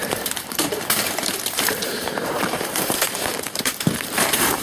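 Footsteps crunching over dry brush and ground, a run of irregular crackles and snaps with rustling.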